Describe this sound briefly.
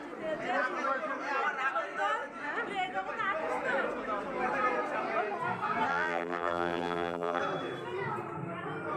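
Many people talking at once: steady overlapping chatter of a crowd of guests, with no one voice standing out.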